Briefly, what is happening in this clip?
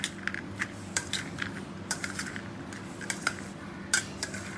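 Metal spoon clinking and scraping against a stainless steel bowl as chopped vegetables and sprouts are stirred, in irregular clinks throughout, over a steady low hum.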